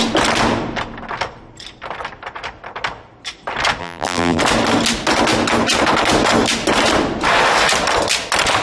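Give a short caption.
Ensemble of red Chinese barrel drums struck with sticks in fast, dense strokes.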